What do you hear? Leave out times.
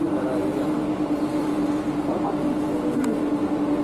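Madrid Metro series 8400 train standing at a platform with its doors open: steady low hum and background noise, a few knocks.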